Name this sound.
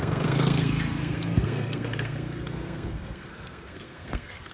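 car engine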